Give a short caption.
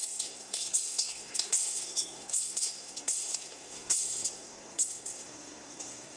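Metal thurible (censer) swung on its chains to incense the Gospel book before the reading: a series of sharp, irregular metallic clinks of the chains and lid.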